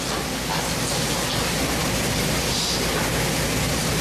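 Steady, even hiss that slowly grows louder over the first few seconds, with a faint tick about three seconds in.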